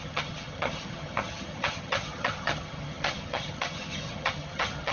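Chalk writing on a blackboard: a run of sharp, irregular taps as the chalk strikes the board, roughly three a second.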